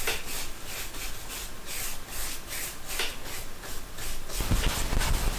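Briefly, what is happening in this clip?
Paintbrush strokes applying primer to a wooden door frame.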